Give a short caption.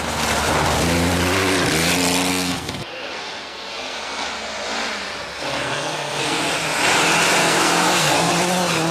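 A succession of historic rally cars passing one at a time, each engine revving up and easing off so its note rises and falls through the bend.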